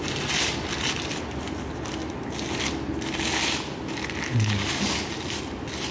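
A grooming wrap crinkling in short bursts as it is folded and wound around a Maltese's long tail hair. A brief low sound comes about two-thirds of the way through.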